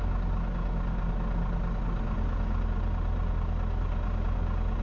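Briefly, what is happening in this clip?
Heavy diesel truck and container-handler engines running steadily.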